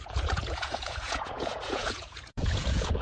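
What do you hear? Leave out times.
Shallow muddy water splashing and sloshing as a boy wades through it grabbing at fish by hand.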